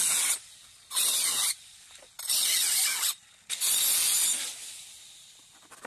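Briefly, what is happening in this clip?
Irregular bursts of rasping strokes from a hand tool worked over teak wood, some in quick runs of clicks, with gaps of near silence between them.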